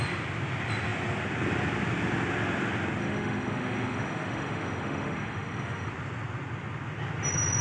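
Diesel locomotive hauling an approaching passenger train, heard as a steady low engine rumble. A brief high chirp comes near the end.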